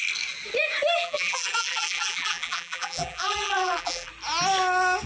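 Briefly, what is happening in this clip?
A toddler laughing in several high-pitched bursts.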